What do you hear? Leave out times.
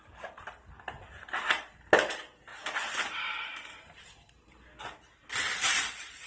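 Pregnancy test packaging handled and torn open by hand: cardboard box and foil pouch crinkling and tearing among plastic bag rustles. There are many short rustles and clicks.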